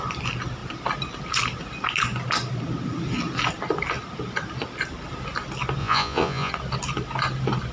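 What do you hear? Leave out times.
Close-miked chewing of a soft cheese roll topped with grated cheese. It comes through as quiet, irregular mouth clicks and smacks that go on throughout.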